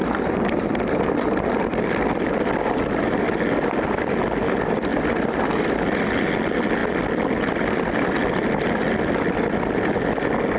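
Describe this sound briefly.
Steady rushing of wind over the camera microphone mixed with tyre and frame rattle as a bike rolls down a dirt singletrack.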